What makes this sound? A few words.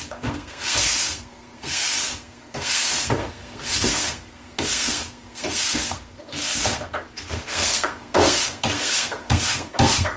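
wax brush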